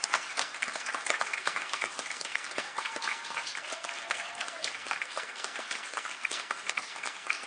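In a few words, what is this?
applause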